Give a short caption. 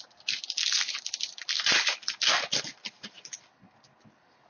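Crinkling and clicking of trading cards and their foil pack wrapper being handled.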